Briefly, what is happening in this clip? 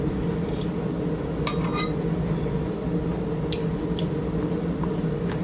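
Eating from a bowl with a metal spoon: a few short clinks of the spoon and soft wet chewing sounds, over a steady low hum.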